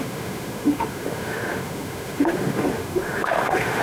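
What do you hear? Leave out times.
Light water splashing and lapping against a small boat's hull as a hand lowers a small sand whiting into the water and lets it go.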